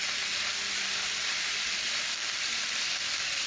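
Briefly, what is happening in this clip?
Bite-size pieces of rib eye sizzling steadily in a hot frying pan, with scattered clicks and scrapes of a metal fork turning the meat against the pan.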